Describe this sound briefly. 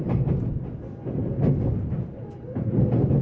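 Interior of a JR East E353 series electric train running at speed: a steady rumble and hum of the wheels and running gear, with irregular clicks and knocks as the wheels cross rail joints and points.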